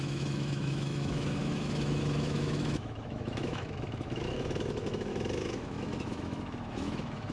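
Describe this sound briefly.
Trail motorcycle engine running over a rough dirt track, its revs rising and falling with the throttle.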